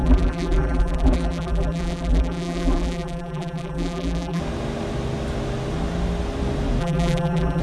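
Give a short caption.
Alexander Dennis Enviro200 bus engine running under way, heard from the rear of the saloon, with a steady whine from its cooling fan on top.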